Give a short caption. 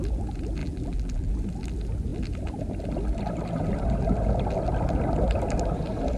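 Underwater sound.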